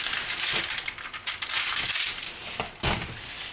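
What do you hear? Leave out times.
Rolled diamond painting canvas with its plastic cover film crinkling and crackling as hands press and smooth it flat on a table.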